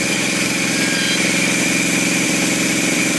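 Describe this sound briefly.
Band saw running steadily as it rips an acacia timber lengthwise, with a constant high whine over the motor's hum.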